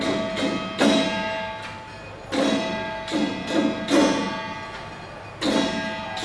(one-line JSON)
{"title": "大仁街, Tamsui District - Traditional festival", "date": "2016-06-10 17:35:00", "description": "Traditional festival parade\nZoom H2n Spatial audio", "latitude": "25.18", "longitude": "121.44", "altitude": "45", "timezone": "Asia/Taipei"}